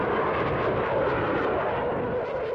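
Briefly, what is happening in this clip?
Mitsubishi F-2 fighter jet's single turbofan engine running at high power as the jet makes its passes.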